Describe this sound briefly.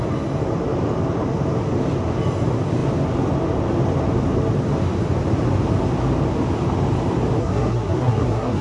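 Keikyu electric train running past.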